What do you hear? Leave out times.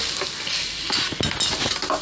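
A utensil stirring and scraping cooked rice in a pot, with irregular scrapes and light knocks against the pot.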